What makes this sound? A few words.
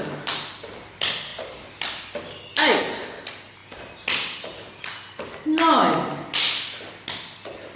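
slaps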